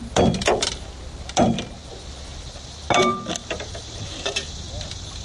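Sharp metallic knocks and clinks of bowfishing gear and a landing net striking a metal boat's hull while a fish is landed. A quick group of three comes early, one more follows about a second later, and a loud last one comes past halfway. Each has a short ring.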